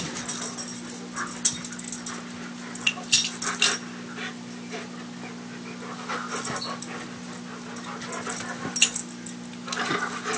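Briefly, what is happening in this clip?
Two wolfdogs play-fighting: intermittent growling and scuffling.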